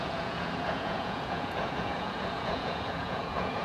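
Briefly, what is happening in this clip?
Hunslet Austerity 0-6-0 saddle tank steam locomotive working steadily as it approaches, with steam hissing from its open cylinder drain cocks. The sound stays loud and even.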